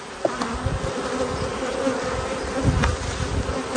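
A honeybee colony buzzing steadily over an open hive box of frames, a sustained drone, with a few light knocks from the frames being handled. The bees are agitated and defensive after rough handling.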